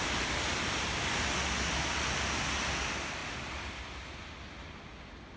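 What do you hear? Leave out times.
An H5 series Hayabusa coupled to an E3 series Komachi Shinkansen train passing through the station.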